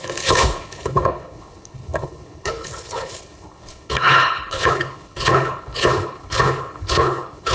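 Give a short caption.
Chef's knife chopping vegetables on a wooden cutting board, each stroke a sharp knock of the blade on the wood: first garlic chives and an onion with spaced strokes.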